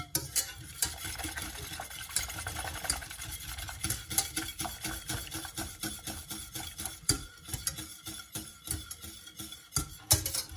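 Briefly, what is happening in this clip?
Wire balloon whisk beating milk with cocoa powder in a stainless steel saucepan, the wires clicking quickly and steadily against the pot.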